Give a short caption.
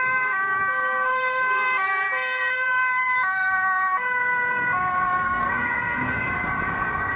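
Dutch ambulance two-tone siren alternating between a high and a low note.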